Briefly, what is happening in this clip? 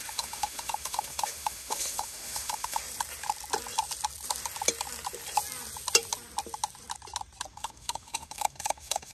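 Beaten egg frying in oil in an aluminium kadai.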